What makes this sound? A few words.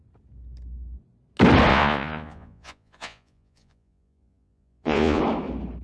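rifle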